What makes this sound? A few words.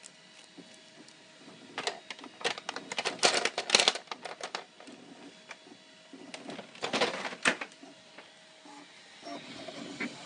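3D printer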